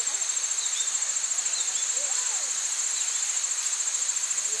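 A steady, high-pitched chorus of insects trilling with a fast, even pulse.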